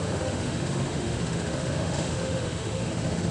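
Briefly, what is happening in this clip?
Honda Click 150i scooter's single-cylinder engine idling steadily.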